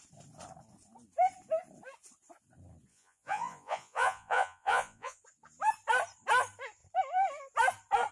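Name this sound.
dog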